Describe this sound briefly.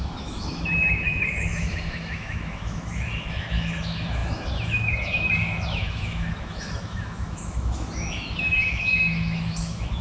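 Songbirds singing by a creek.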